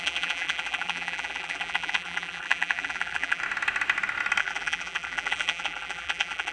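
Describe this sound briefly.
Small mini moto engines running at low speed in close company, a fast, uneven stream of firing pulses over a steady mechanical hum.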